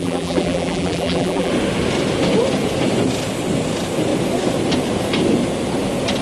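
Train running at speed, heard from inside the driver's cab: a steady low rumble of the running train, with faint clicks now and then.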